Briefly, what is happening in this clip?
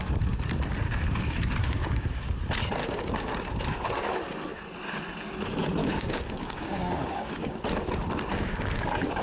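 Kona Satori mountain bike rolling down a dirt trail: tyre noise and wind buffeting on the camera's microphone make a steady rumble, with frequent clicks and knocks as the bike rattles over bumps.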